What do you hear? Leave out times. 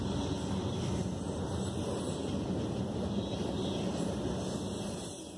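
Freight train cars rolling past close by.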